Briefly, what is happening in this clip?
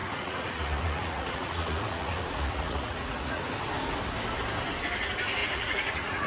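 Big Thunder Mountain Railroad mine-train roller coaster running along its track, heard from the front row as a steady rumbling noise.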